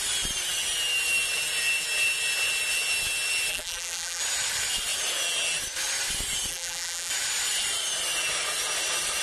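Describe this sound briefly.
Angle grinder with a thin cut-off disc cutting into 1-inch steel pipe.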